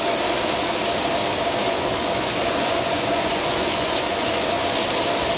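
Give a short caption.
Butter melting and sizzling on a hot nonstick flat pan as a block of butter is rubbed across it: a steady hiss.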